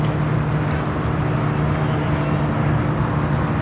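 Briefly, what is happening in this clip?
Steady low hum with an even hiss, unchanging throughout.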